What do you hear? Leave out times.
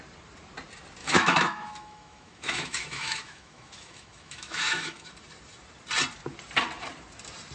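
Irregular metallic clanks and knocks, some ringing briefly, as the metal rear roller of a Swardman reel mower is lifted and worked out of its frame.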